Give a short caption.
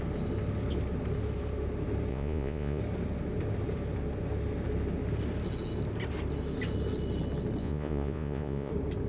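A boat's inboard engine running steadily at low speed.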